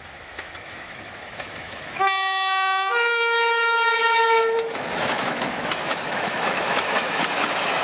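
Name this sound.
diesel locomotive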